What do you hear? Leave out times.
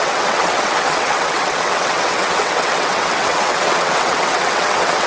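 Shallow stream running over rocks: a steady rushing of water that does not change.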